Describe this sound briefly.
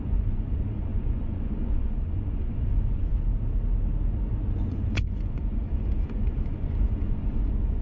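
Steady low rumble of road, tyre and engine noise inside a moving car's cabin at cruising speed, with a few faint clicks now and then.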